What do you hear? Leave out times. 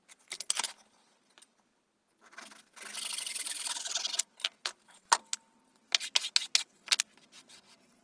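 Handling noise on a wooden workbench: scattered clicks, knocks and light metallic clatter as hand tools and wood pieces are picked up and set down.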